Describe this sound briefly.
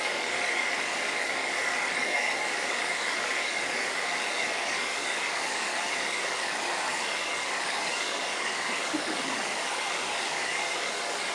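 Handheld hair dryer blowing steadily with a high whine, drying a white base coat of paint on a wooden door hanger.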